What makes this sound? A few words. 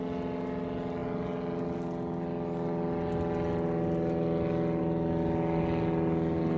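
motorboat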